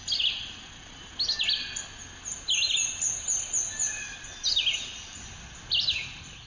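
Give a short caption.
Songbirds singing.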